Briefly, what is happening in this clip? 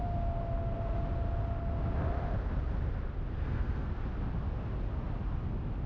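Strong, gusty wind rushing and buffeting the microphone of a paraglider pilot's camera in flight.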